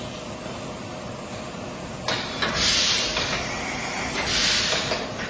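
Compressed air hissing loudly from a CNC vertical machining center, starting about halfway through, breaking off briefly and coming back, then stopping just before the end. Underneath is a steady low hum.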